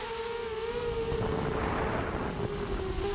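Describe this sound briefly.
A 250-size FPV racing quadcopter's four Emax 2280 kV brushless motors and props whine steadily, the pitch rising and falling with the throttle, heard from the onboard camera with wind rush.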